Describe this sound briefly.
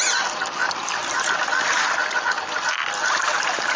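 Water rushing and splashing against the hull and foils of a Mini40 radio-controlled hydrofoil trimaran, heard close up from on board.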